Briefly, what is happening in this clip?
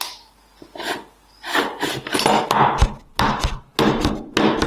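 Metal parts of an old nail gun being handled and taken apart with a pin punch.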